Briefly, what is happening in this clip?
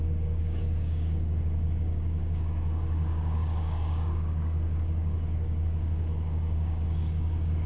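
Bus interior on the move: the engine drone and a steady low hum.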